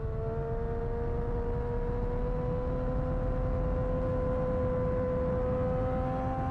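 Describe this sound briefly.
Sport motorcycle engine running at high revs at highway speed, its pitch creeping slowly upward as the bike pulls steadily, with heavy wind rumble on the onboard microphone.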